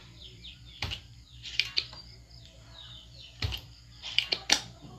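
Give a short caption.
Sharp clicks and knocks, about nine spread irregularly, from work on a CRT TV circuit board while its memory IC is being desoldered. Birds chirp in the background over a steady low hum.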